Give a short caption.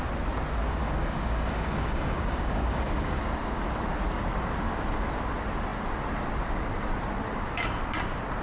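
Steady hum of road traffic on a city street, with a low rumble underneath.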